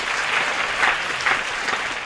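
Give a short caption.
Audience clapping and cheering, opening with a high, falling cheer.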